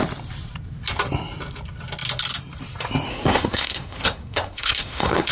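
Ratchet wrench clicking in short, irregular runs as a 10 mm bolt on a motorcycle exhaust clamp is loosened.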